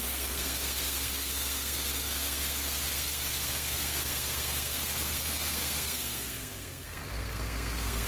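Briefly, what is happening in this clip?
Renault turbo diesel bus engine running with a loud rushing hiss of boost air escaping from a split turbo hose, the sign of why the turbo cannot build pressure and the engine lacks power.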